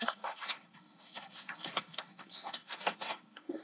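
Scissors cutting through a paper worksheet: a quick run of short, irregular snips and crisp paper clicks.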